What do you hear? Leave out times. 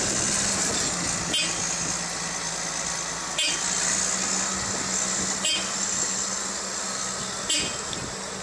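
Huddig 1260B backhoe loader's diesel engine idling steadily with a constant hum.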